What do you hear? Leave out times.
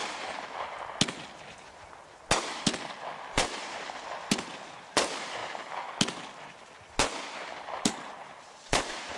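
A 36-shot 500-gram consumer fireworks cake, the Brothers 'Saturday Night Special', firing.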